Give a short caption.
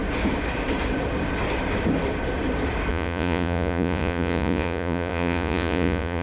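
Moka 14 diesel railcar running along the line: a steady drone of engine and wheels on rail, with a faint high steady whine and light clicks as the wheels cross rail joints.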